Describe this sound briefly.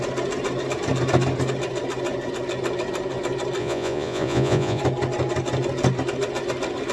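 Electric sewing machine stitching a seam around a fabric mask.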